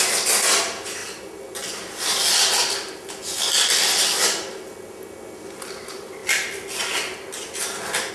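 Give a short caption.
Hands scraping and brushing over a rough, flaking plaster wall.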